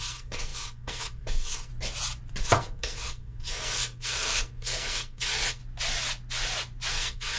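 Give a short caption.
Paintbrush stroking back and forth across a stretched canvas.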